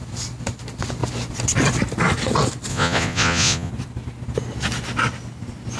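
A Rottweiler puppy and a larger black dog playing on grass, with dog panting and irregular scuffling. A busier burst of rustling comes about one and a half to three and a half seconds in, with two sharp clicks.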